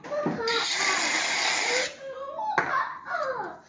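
Aerosol can of whipped cream spraying onto French toast: one loud hiss lasting about a second and a half. Voices and laughter before and after it.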